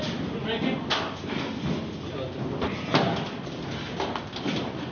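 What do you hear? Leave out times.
Scattered knocks, rattles and rustling from gear being handled, with faint voices in the background.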